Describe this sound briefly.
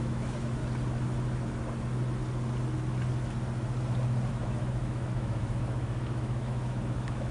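Boat engine running with a steady low drone.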